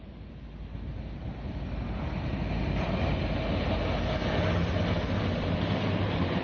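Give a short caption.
Taiwan Railway R40 diesel-electric locomotive running through the station with a short freight train: a steady engine hum with wheel noise on the rails.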